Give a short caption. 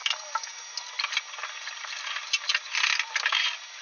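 Irregular clinks, clicks and small knocks from flat-pack furniture assembly: metal screws and fittings rattling in hands and particleboard panels being handled and fitted together.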